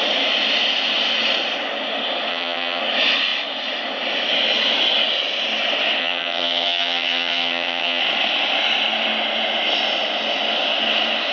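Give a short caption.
SPRAYtec UMAP 60 mist cannon running, its fan blowing a jet of water mist: a loud, steady rushing drone that holds the same pitch throughout.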